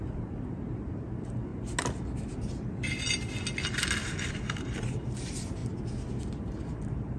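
A gloved hand dropping a dry bay leaf into a pot of raw ingredients: one sharp click about one and a half seconds in, then a short crinkly rustle a second later, over a low steady hum.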